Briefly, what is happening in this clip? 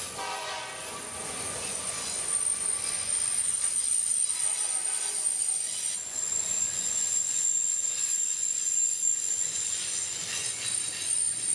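CSX GE AC44CW diesel locomotive sounding its horn in several blasts as it passes.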